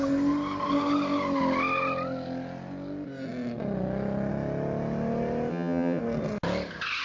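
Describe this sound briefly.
Cars drifting on tarmac in several cut-together clips.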